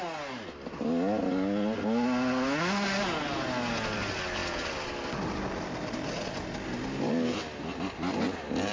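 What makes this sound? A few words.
dirt bike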